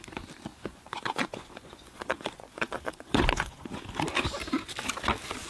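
A cardboard product box being handled and opened by hand: crackling, scraping and tapping of the card, with a louder knock about three and a half seconds in.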